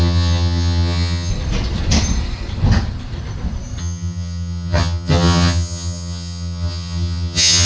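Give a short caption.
Hakone Tozan Railway electric train heard from the driver's cab, running slowly over the station points with a low rumble and occasional clicks from the wheels, the rumble dying away as it comes to a stop.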